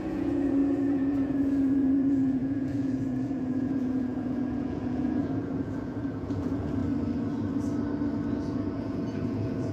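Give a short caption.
Tram running on its rails, heard from inside the car: a steady rumble of wheels and running gear, with a hum from the electric drive whose pitch steps down several times.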